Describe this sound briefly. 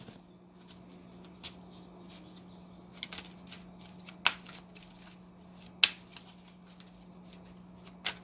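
A deck of divination cards being shuffled by hand, with scattered sharp card snaps and taps.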